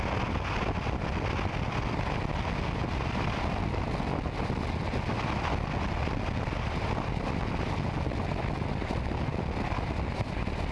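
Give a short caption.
Steady wind rush and road noise from a motorcycle cruising at highway speed, with no letup.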